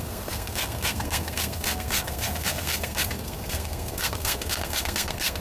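Hand spray bottle misting water onto smoking beef ribs: a run of quick, short squirts, several a second, pausing briefly a little past halfway.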